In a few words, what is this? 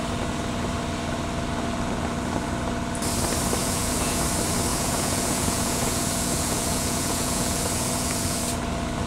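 spray gun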